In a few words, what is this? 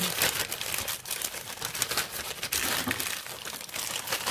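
plastic bag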